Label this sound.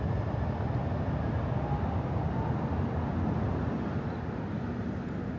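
traffic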